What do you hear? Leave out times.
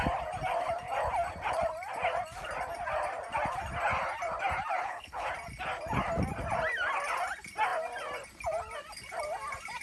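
A pack of scent hounds giving tongue together, overlapping yelping and baying calls that run on without a break, the cry of running hounds working a rabbit's scent.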